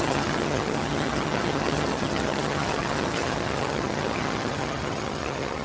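A steady rushing noise, like a wash of water, holding even and then fading out over the last two seconds.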